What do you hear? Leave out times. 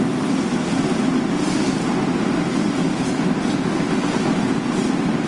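Steady roar of the forge burner.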